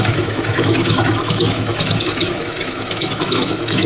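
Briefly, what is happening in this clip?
Sewing machine running and stitching a decorative stitch through quilt fabric.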